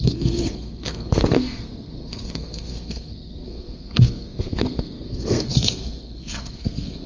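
Cardstock die-cut pieces being handled: paper rustling in short bursts with a few sharp taps, the sharpest one about halfway through.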